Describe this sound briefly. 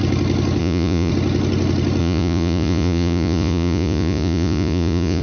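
Rebuilt Chevrolet 350 small-block V8 idling steadily with a new intake manifold and carburetor.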